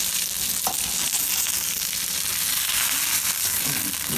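Masala-coated black pomfret sizzling steadily as it shallow-fries in oil in a pan, being turned to fry the other side.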